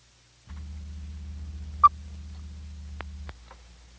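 A steady low electrical hum starts under a second in and cuts off near the end. Midway through comes a single short beep: the sync 'two-pop' of a film countdown leader. A couple of faint clicks follow.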